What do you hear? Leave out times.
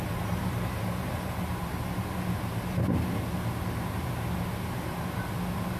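Distant aerial fireworks shells bursting: about eight dull booms spaced unevenly, several in close pairs, over a steady low rumble.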